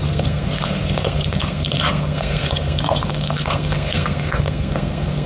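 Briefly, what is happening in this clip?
Pug puppy chewing and gnawing a terry-cloth bath towel: faint, irregular soft clicks and short rustles of teeth and mouth working the cloth.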